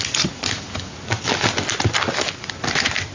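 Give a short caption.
Comic books being handled and slid over one another, rustling and crinkling in irregular strokes.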